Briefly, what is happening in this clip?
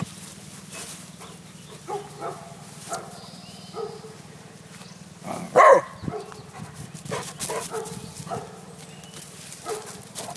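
Dogs playing rough.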